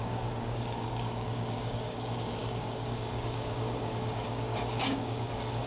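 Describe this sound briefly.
Burgers sizzling on a grill, over a steady low hum, with a handful of sharp clicks spread through.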